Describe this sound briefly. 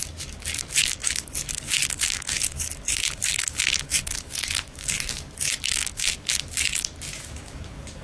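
Lollipop wrapper crinkling right at the microphone as a twist lollipop is unwrapped.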